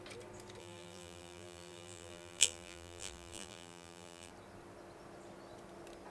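Cutters snipping the ends off plastic cable ties: a sharp snap right at the start and a louder one nearly three seconds later, with a few fainter clicks of handling between.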